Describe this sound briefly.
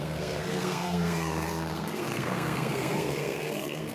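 Motocross dirt bike engines revving hard on a dirt race track, their pitch repeatedly climbing and dropping as the riders accelerate and shift.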